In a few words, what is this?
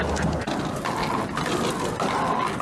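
duck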